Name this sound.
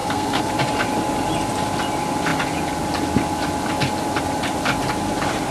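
cracker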